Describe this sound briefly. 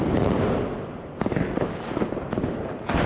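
Fireworks and firecrackers going off in a continuous barrage.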